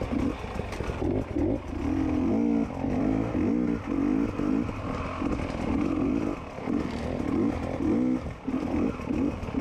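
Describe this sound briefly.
Dirt bike engine being ridden hard along a trail, revving up and down.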